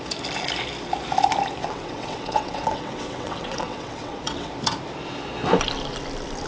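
Coffee poured from a French press through a small mesh strainer into a stoneware mug: a steady trickling pour, with a couple of light clicks in the second half.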